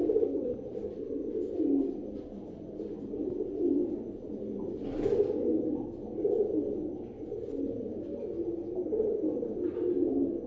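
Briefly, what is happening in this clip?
Domestic pigeons cooing without pause, a low, warbling coo that rises and falls in waves.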